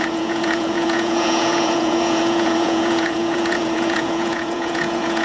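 Electric air/vacuum pump running with a steady hum over a hiss, loud enough that it is wished quieter, as it powers a Lego beam engine through a hose.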